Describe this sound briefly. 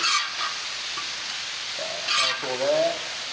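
Beef, onions and green beans sizzling steadily on hot steel disc cookers, with a metal spatula scraping and clinking across the disc several times.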